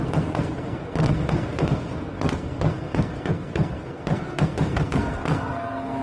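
Aerial fireworks bursting in a rapid, irregular series of sharp bangs, about three a second. Near the end the bangs stop and a church bell rings on steadily.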